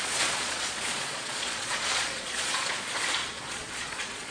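Aluminium foil crinkling and rustling in irregular bursts as a foil packet is wrapped and its ends twisted shut by hand.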